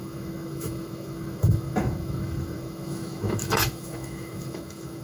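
Small handling noises on a soldering workbench as wires and tools are moved: a dull knock just under one and a half seconds in and a sharp click about three and a half seconds in, over a faint steady hum.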